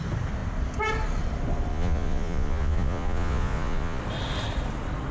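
Street traffic with a steady low rumble of engines, a short vehicle horn toot about a second in, and a brief high-pitched sound around four and a half seconds in.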